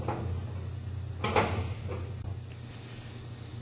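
A few sharp metallic clicks and knocks from a wrench working the nut on a belt-tensioning rod of a shot blast machine's bucket elevator, the loudest about one and a half seconds in, over a steady low hum.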